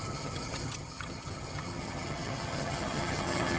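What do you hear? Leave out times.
Akiem BB 37000 electric locomotive hauling an intermodal container freight train, approaching and growing steadily louder.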